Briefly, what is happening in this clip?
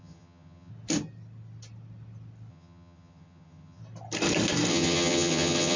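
Industrial lockstitch sewing machine stitching a seam in three runs.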